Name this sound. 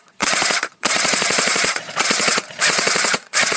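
airsoft gun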